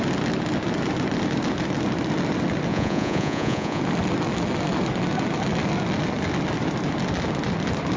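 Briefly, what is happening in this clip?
Dense fireworks barrage: so many shells bursting at once that they blend into a continuous rumble, with rapid crackling over it.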